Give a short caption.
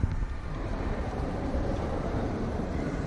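Outdoor ambience with a steady low rumble.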